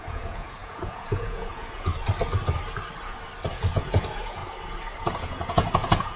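Typing on a computer keyboard: short, irregular keystroke clicks, with a faint steady hum underneath.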